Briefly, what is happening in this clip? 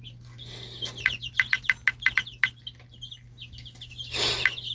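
Touchscreen phone keyboard tapping as a search query is typed.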